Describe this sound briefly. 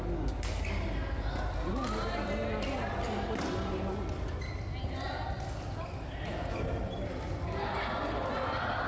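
Badminton rackets hitting a shuttlecock in a doubles rally.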